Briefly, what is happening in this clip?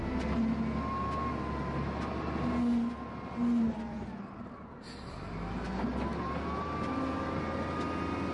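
Diesel engine of a heavy earthmoving machine running and revving under load, its pitch rising and falling repeatedly.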